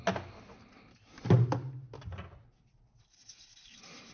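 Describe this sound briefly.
A small brush scrubbing the metal body of a Honda Shadow 1100's hydraulic clutch master cylinder while it is cleaned out.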